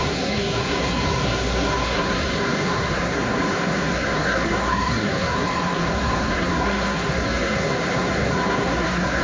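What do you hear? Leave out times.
Makino A51NX horizontal machining center running with a steady machine hum and a constant whine.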